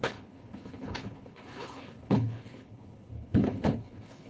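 Cardboard kit box and its contents being handled on a desk: a few short knocks, two of them close together about three and a half seconds in, with light rustling between.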